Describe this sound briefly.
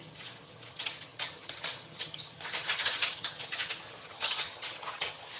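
Irregular crackling and rustling: wet paper and scattered dry leaves being handled, with many sharp clicks and crinkles.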